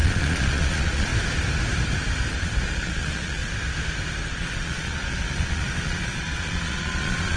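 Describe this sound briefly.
Kawasaki Zephyr 750's air-cooled inline-four engine running on the move, heard from the rider's seat.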